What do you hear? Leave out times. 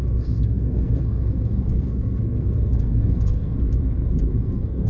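Steady low rumble of a car driving along the road: engine and tyre noise, even and unbroken.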